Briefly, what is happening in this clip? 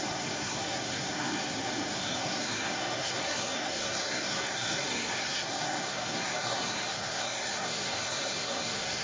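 Woodmaster WM-5×2CNC ten-spindle CNC mortising machine running, its high-speed spindles whining steadily as the router bits cut into wood.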